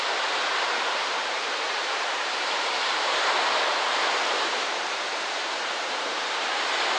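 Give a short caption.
Waves breaking onto a beach.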